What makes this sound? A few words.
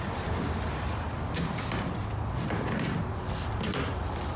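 wooden stool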